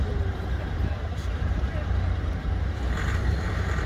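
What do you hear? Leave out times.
Pickup truck engine running as it drives slowly down a ship's loading ramp onto the quay, over a steady low rumble.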